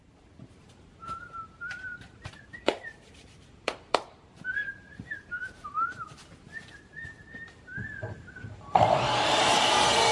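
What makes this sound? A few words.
nail gun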